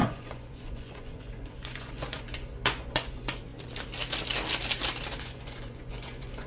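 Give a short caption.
Small snack packets crinkling and rustling as they are handled, with a few sharp clicks.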